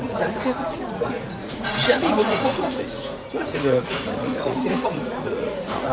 Paris, France - Paris restaurant
Into a Paris restaurant, hubbub of the clients and two people talking about the actual french political problems.